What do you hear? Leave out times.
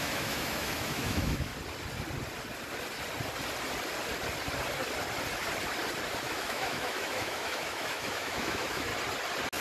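Heavy rain mixed with hail pouring down, a dense steady rushing noise of water and hailstones striking the ground.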